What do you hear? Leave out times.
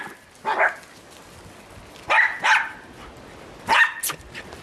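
Jack Russell terrier barking in excited bursts. There are about a dozen short, sharp, high barks.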